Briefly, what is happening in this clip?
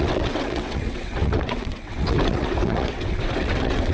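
Wind buffeting the action-camera microphone over a Pivot Switchblade full-suspension mountain bike descending a dirt trail at speed, its tyres rolling on dirt and its chain and frame rattling, with frequent short knocks over bumps.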